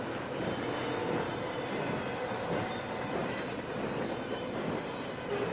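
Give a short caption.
Double-stack intermodal freight train rolling past: a steady rumble of steel wheels on rail with continual clickety-clack over the rail joints.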